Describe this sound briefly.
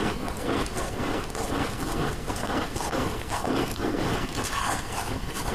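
A person biting and crunching a big slab of fluffy white frost ice, with chewing between bites.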